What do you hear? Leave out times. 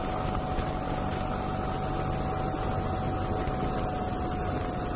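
CH-53K King Stallion heavy-lift helicopter in flight with a slung load: a steady high turbine whine from its three General Electric T408 turboshaft engines over a rapid, deep rotor beat.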